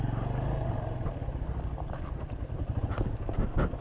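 Suzuki GS single-cylinder motorcycle running at low revs on a rough, stony dirt track, its engine beat steady underneath the rattles and knocks of the bike jolting over stones. The loudest knock comes near the end.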